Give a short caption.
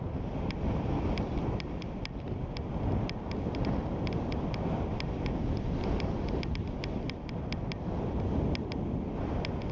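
Wind buffeting the microphone of a GoPro Hero3+ worn by a skier moving downhill at speed: a loud, steady low rumble, with frequent faint ticks throughout.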